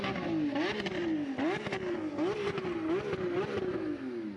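Lamborghini Sián's naturally aspirated V12 revved in a run of quick throttle blips while the car rolls off: the engine note jumps up sharply and sags back five or six times, then falls away near the end.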